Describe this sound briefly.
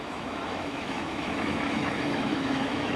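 Thameslink Class 700 electric multiple unit running along the platform, a steady rumble of wheels on rail.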